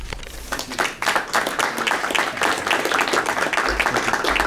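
Applause from a small group: many hands clapping at once, dense and irregular.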